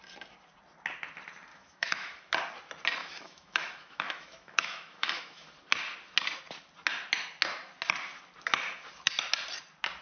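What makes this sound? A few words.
hockey stick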